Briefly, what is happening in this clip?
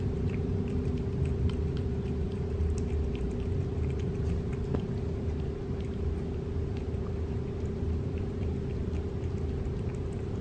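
Cat licking and lapping soft chicken baby food off a paper plate: a run of small, irregular wet clicks, over a steady background hum.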